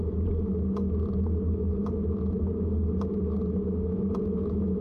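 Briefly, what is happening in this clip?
Steady rumble of a bicycle rolling on the road, heard through a camera mounted on the bike.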